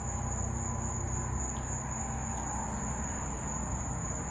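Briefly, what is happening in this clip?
Crickets chirping in a steady, unbroken high-pitched trill over a low hum.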